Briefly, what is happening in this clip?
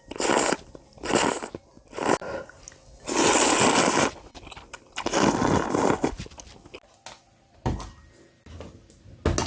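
A person slurping instant ramen noodles loudly, about a dozen long slurps with pauses between them.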